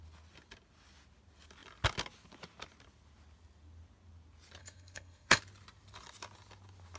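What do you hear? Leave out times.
Plastic DVD case handled and turned over.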